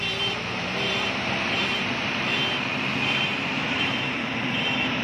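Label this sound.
backhoe loader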